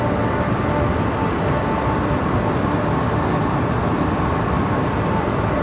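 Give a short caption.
Steady outdoor city noise, an even roar of traffic, with no distinct events.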